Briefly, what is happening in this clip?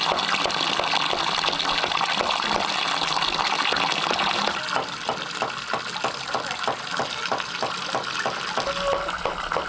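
Cooking-pot and water sounds while porridge is made.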